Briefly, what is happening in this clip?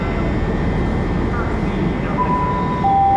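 Railway station public-address chime.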